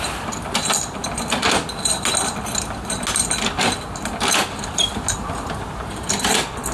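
A bunch of keys jangling on a ring as a key is turned in a steel entry door's new Italian multi-bolt lock. Sharp, irregular clacks come as the bolts throw out and draw back in.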